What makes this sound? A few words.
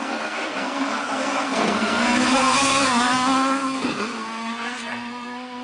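rally car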